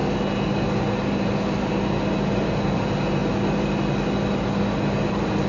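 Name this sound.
aerosol can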